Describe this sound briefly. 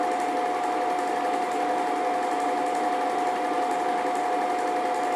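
Film projector running steadily: its motor and film mechanism give a constant mechanical whirr with one high, unchanging hum.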